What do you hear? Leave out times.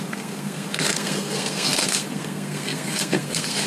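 Cardboard shipping box being opened by hand: scattered scrapes, rustles and crinkling as the flaps are pulled open and the packing inside is handled.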